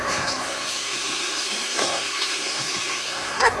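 Steady background hiss with two faint clicks about halfway through, then a man starts to speak just before the end.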